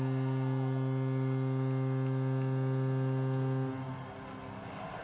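Arena goal horn sounding one long, steady low note that cuts off about four seconds in, leaving the crowd noise of a cheering arena.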